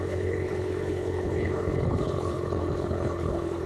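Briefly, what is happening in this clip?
Small motorcycle engine running steadily while riding, a constant drone.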